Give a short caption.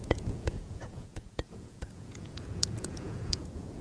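Fingers rubbing and scratching a fluffy furry microphone windscreen close up: a soft low rumble with many scattered crackles and clicks.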